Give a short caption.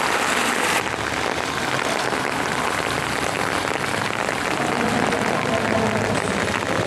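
Heavy rain falling on a road, a dense steady hiss.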